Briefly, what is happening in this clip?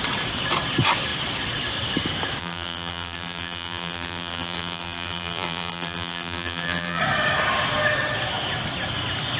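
Steady high-pitched drone of insects in forest.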